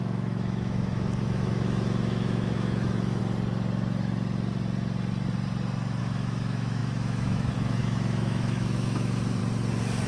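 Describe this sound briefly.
Cub Cadet XT1 riding mower's Kohler 7000 Series 22 hp V-twin engine running steadily with an even, unchanging hum.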